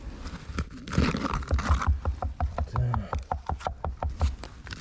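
Digging by hand in a pit of clayey soil. A loud scrape and rustle comes about a second in, followed by a quick run of knocks and scuffs, several a second, that dies down near the end.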